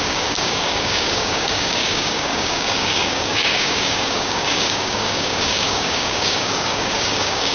Krnjevo 900, Rijeka, rain in building corridor
Rain, building corridor @ Krnjevo 900 complex (of neo futuristic buildings:-)
recording setup: M/S (Sony stereo condenser via Sony MD @ 44100KHz 16Bit
18 November 2002, 20:40